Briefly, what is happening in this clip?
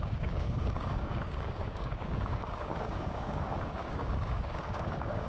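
Wind buffeting the microphone in a steady low rumble, with faint scattered crunches of footsteps on a gravel trail.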